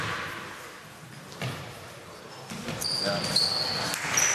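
Basketball game sounds in a gym: a few thuds of a ball on the floor and short, high sneaker squeaks in the second half, over indistinct voices in a large echoing hall.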